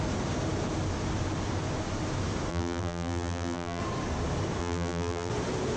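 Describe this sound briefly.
Sea surf washing through a sea cave: a loud, steady rush of water echoing off the rock.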